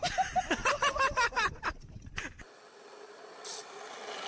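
High-pitched laughter, quick repeated 'ha' sounds, for about the first two and a half seconds. Then a skateboard's wheels rolling over rough asphalt, a steady rushing noise that grows louder toward the end.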